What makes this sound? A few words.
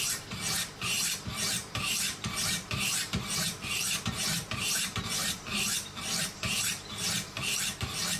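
knife sharpener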